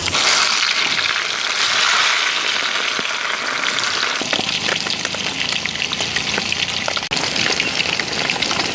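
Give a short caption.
Fish coated in crushed noodles deep-frying in hot oil in a kadai.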